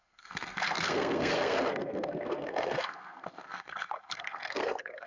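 Pool water splashing and sloshing over a camera in a waterproof case at the water surface. The sound comes in loud and rushing about half a second in, then breaks up after about three seconds into choppier splashes and knocks.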